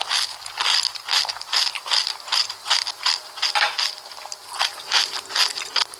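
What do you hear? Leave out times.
Crisp panipuri shells crunching and being chewed, in many quick faint crunches: sparse for a while.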